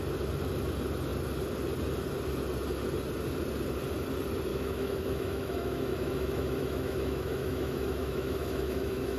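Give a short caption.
Kubota combine harvester running steadily as it harvests rice through a muddy paddy: a steady diesel engine drone with a constant whine over it.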